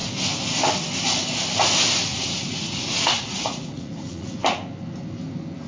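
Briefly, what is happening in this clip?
Thin plastic bag rustling and crinkling as it is handled, with several knocks and clunks as a board and a metal bowl are lifted and set down on a bathroom scale.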